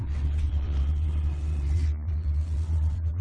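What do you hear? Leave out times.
Sapporo streetcar heard from inside the car.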